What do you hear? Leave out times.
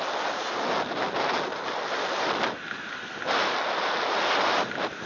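Edges scraping and hissing over hard-packed snow at speed, surging and dropping away turn by turn, with wind rushing over the microphone.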